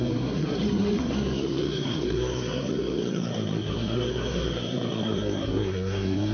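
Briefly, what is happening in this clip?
Motorcycle engine running as the bike is ridden, its pitch falling and rising with the throttle.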